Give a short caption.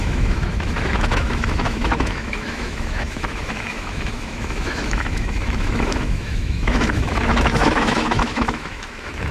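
Mountain bike riding fast down a loose slate-gravel trail: a steady rushing noise of tyres rolling over stones and wind on the microphone, with the bike rattling.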